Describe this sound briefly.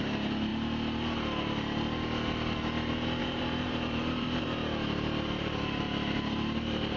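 Small vehicle engine running steadily under way, its pitch rising and falling slightly with the throttle.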